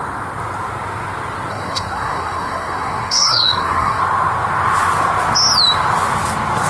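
A bird calling twice, each call a short falling chirp, over a steady rushing background noise that slowly grows louder.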